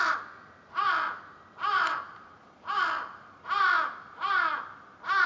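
Large-billed crow cawing: seven loud calls at about one a second, each sliding down in pitch.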